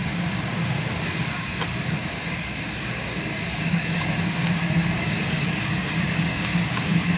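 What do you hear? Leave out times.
Dübs crane tank steam locomotive moving slowly along the line, giving off a steady hiss of steam.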